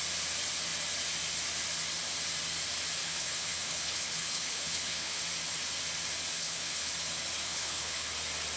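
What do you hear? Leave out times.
Large log bandsaw mill running steadily and sawing a big log.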